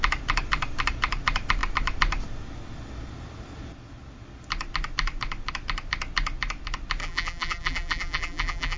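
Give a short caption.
Fast typing on KTT Kang White linear switches in a KBD67 Lite keyboard with an ABS plastic case and a polycarbonate plate: a dense, even run of keystroke clacks.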